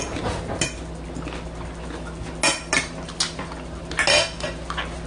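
An eating utensil clicking and scraping against a dish of salad in a handful of sharp strikes, the loudest about two and a half seconds in and again about four seconds in.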